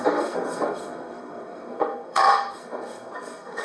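Silicone spatula scraping the sides of a stainless steel stand-mixer bowl, with a small click about two seconds in and then a sharp, ringing metal clank, the loudest sound.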